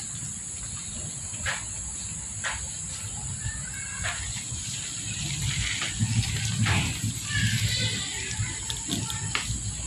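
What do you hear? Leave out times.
Small splashes and rustles from a hand moving in shallow, muddy swamp water among leaves and twigs, with scattered light clicks, over a steady high-pitched background hum.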